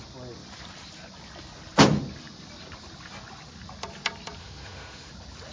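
A single loud thump about two seconds in, followed by a few faint clicks about two seconds later, under faint voices.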